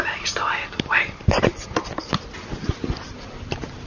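A man whispering close to the microphone, then a quick run of sharp clicks and knocks about one to two seconds in.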